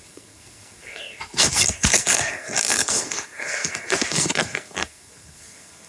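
Rustling fabric and handling knocks as a doll's jacket is pulled onto a baby doll, starting about one and a half seconds in, with a sharp knock about two seconds in.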